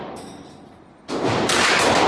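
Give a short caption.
Select-fire AR-15-pattern rifle firing short bursts on full auto, with a long echoing decay after each burst off the indoor range's walls.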